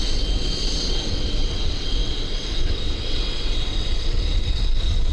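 High, steady whine of a 50 mm electric ducted fan on a radio-controlled model jet in flight, made of several tones together, two of which fade out about halfway through. Under it runs a loud, uneven low rumble.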